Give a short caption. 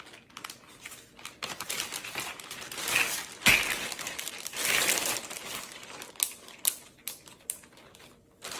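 Plastic bag full of plastic bottle caps crinkling as it is handled, with the caps clicking against each other in irregular bursts.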